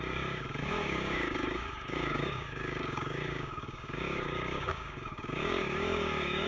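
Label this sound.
motorcycle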